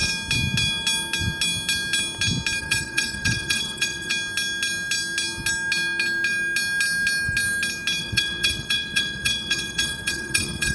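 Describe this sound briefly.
Westinghouse hybrid level crossing bell ringing with rapid, even strikes, warning that a train is approaching the activated crossing.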